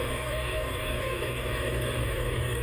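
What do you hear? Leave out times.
Motorcycle engine running at a steady cruising speed, its pitch drifting only slightly, under steady wind and road noise.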